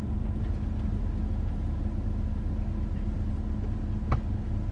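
Engine and road rumble inside a vehicle's cabin as it drives slowly along a dirt track: a steady low drone with a faint steady hum, and a single sharp click a little past four seconds in.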